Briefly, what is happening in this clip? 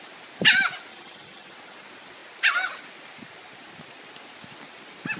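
Seagulls calling overhead while they wheel and catch tossed food.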